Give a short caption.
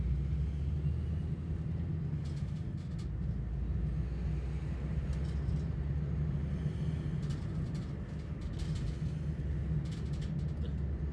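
Car cabin noise while driving: a steady low rumble of engine and tyres.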